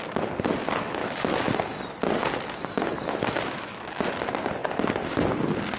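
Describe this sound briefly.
Firecrackers and fireworks going off without a break: a dense run of bangs and crackling.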